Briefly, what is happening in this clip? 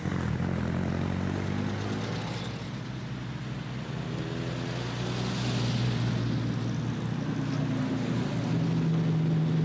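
Engines of several vintage sports cars idling and pulling away in turn, each rising in pitch as it accelerates.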